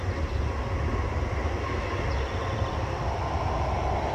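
Steady rumble of a road vehicle with a faint whine, growing a little louder in the second half.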